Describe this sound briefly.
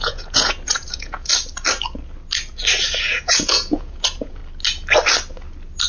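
Close-miked chewing of rice and side dishes eaten by hand: quick irregular mouth clicks and smacks.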